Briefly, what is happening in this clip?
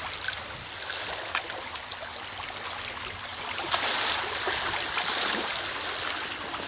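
Steady rush of water and wind noise at the shoreline.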